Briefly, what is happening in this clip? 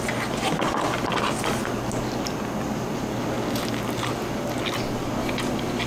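A person biting into a bacon cheeseburger on a toasted bun and chewing.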